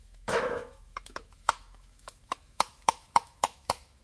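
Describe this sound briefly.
A machete blade striking a dry coconut shell again and again, cracking it open.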